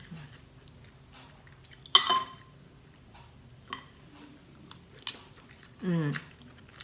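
Metal spoon and fork clinking and scraping on a ceramic plate while flaking milkfish. One sharp, ringing clink comes between one and a half and two and a half seconds in, followed by lighter taps, with quiet chewing in between and a brief hummed voice sound falling in pitch in the later part.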